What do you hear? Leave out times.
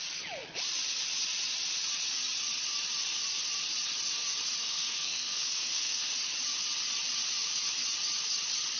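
Small handheld power sander running with a coarse sanding pad against a transmission valve body plate, grinding off old bonded gasket material.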